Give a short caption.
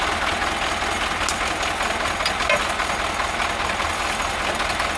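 Farm tractor engine idling steadily.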